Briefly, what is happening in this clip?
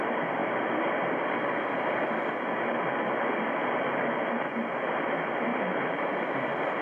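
Steady hiss of shortwave static from a JRC NRD-545 receiver tuned to 6925 kHz in upper sideband, with the treble cut off by its narrow filter.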